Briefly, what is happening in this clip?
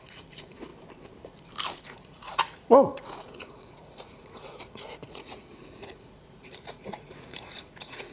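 Close-up biting and chewing of a breaded, fried jalapeño popper.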